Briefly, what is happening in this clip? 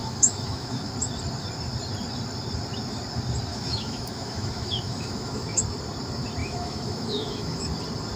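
Outdoor insect chorus: a steady high-pitched trill of insects, with scattered short bird chirps and a faint low hum.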